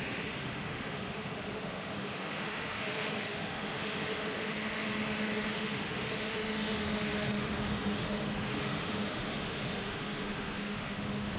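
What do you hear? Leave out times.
Airliner jet engines idling: a steady roar with a constant hum and a high whine.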